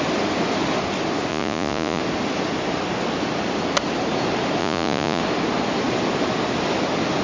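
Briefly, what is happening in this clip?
Ocean surf of about 3 to 4 ft breaking on a beach, heard as a steady, even rush of noise.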